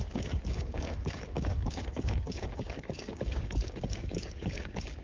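Horse hooves striking a dirt forest road in a steady, irregular run of thuds as the horse is ridden along, over a low rumble.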